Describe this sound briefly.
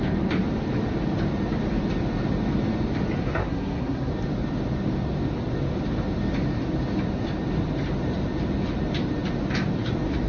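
Steady machinery hum and noise in a workshop, with scattered light metallic clicks and knocks as the diffusion pump's core is handled and seated back in the pump body.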